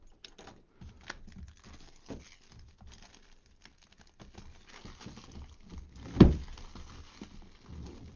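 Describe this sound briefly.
Plastic shrink wrap being cut and peeled off an aluminium carrying case, crinkling and tearing.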